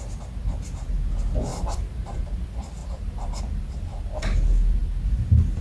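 Felt-tip pen writing a word on lined notebook paper: faint, scattered scratching strokes of the tip on the page, with a soft low bump near the end.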